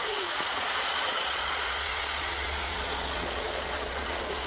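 Plastic sled sliding over packed snow close by: a steady rushing scrape.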